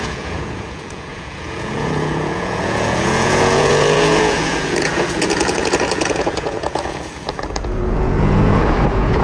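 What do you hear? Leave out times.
Mercedes-Benz C63 AMG's 6.2-litre V8 on a hard autocross run, revving up and dropping back again and again as it accelerates between tight corners and brakes into them.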